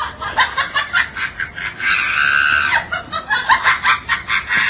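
Laughter in rapid high-pitched bursts, with a held shriek lasting about a second, starting two seconds in.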